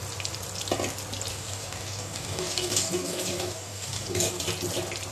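Chicken pakoda pieces in batter deep-frying in hot oil in a steel kadai: a steady sizzle full of small crackles and pops, with a short knock about a second in.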